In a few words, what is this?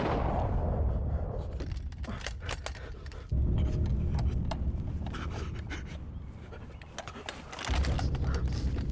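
breathing, gunshot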